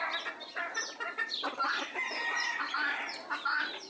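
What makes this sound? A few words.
chicken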